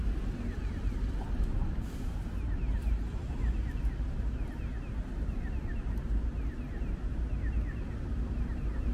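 Steady low rumble of city street traffic with wind on the microphone, and a run of short, high, falling chirps repeating a few times a second over it.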